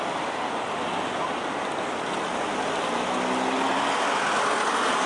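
Road vehicle engine running with road noise, its note rising and growing a little louder from about three seconds in.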